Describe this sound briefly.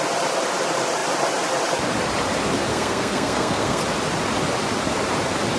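Mountain stream water rushing over rocks, a steady noise.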